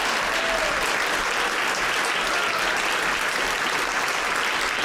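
Audience applauding steadily at the end of a live performance.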